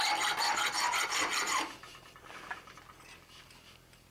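Half-round file rasping back and forth across a forged iron cabinet handle clamped in a vise, smoothing it. The rapid filing strokes stop about two seconds in.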